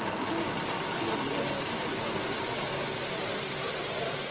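Running Meccano model stationary engines: a steady mechanical whirring of the drive, flywheel and linkages.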